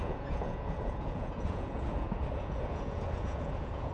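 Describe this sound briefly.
Norfolk Southern Triple Crown RoadRailer train rolling past.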